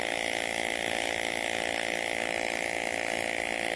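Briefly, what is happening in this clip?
AC TIG welding arc on aluminium pipe with a steady, unchanging buzz.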